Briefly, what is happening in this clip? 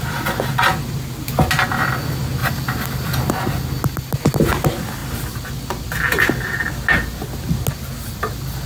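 Kittens scrambling on a blanket-lined metal scale tray: faint scratching and claw clicks on the metal.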